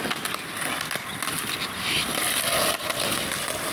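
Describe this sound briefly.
Skateboard wheels rolling on asphalt.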